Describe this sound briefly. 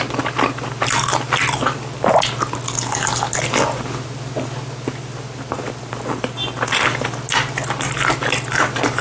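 Close-miked eating of glazed fried chicken: crisp crunches as the coating is bitten.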